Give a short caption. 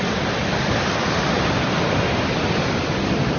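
Ocean surf washing onto a beach with wind, a steady, even rush of noise.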